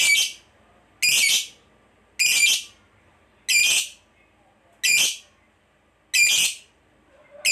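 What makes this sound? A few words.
lovebird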